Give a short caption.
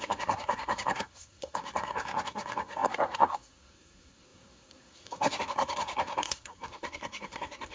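A coin scraping the scratch-off coating from a paper lottery scratchcard: faint bursts of quick back-and-forth strokes, several times over, with short pauses between them.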